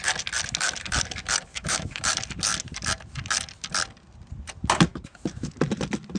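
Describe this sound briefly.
Ratcheting screwdriver clicking as a screw is driven in an RV air conditioner's capacitor box: a few single clicks.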